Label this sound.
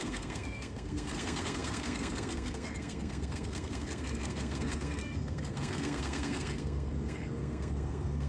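sewing machine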